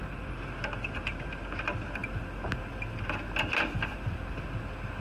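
Sheet-metal top cover of a Cisco ISR 4351 router chassis being handled and slid into place: scattered light clicks and scrapes, with one sharper metal clack a little before four seconds in.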